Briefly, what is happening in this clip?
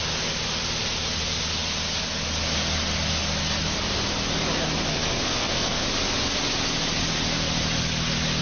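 MacNeil car wash equipment running: a steady hiss of spraying water over a low, even hum of machinery.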